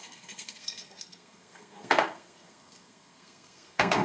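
Bronze impeller being spun by hand off the reverse-threaded shaft of a Taco 1900 series pump, with faint metal rubbing and light ticks at first. One louder short knock comes about two seconds in, as the impeller comes free.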